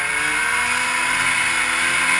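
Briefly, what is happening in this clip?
Snowmobile engine pulling away and running along a snowy trail while towing a loaded sleigh.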